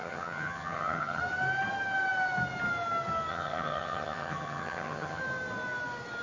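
Fire-engine siren wailing: its pitch rises for about two seconds, then falls slowly for the rest.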